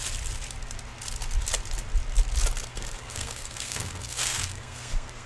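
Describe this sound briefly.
Foil wrappers of 2018-19 Upper Deck hockey card packs being torn open and handled, an irregular crinkling and crackling over a steady low hum.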